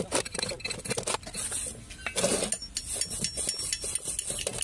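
Flat steel chipping tool knocking and scraping slag off a fresh E6013 stick-weld bead inside a steel pipe flange: rapid, irregular metallic clinks and scrapes.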